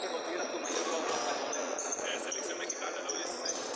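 Basketballs bouncing on a gym court, a scatter of short thuds under the talk.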